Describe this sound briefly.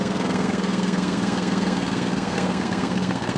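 Mountfield SV150 lawnmower engine running steadily at idle while its idle speed is set at the carburettor.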